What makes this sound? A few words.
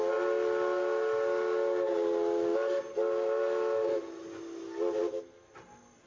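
steam whistle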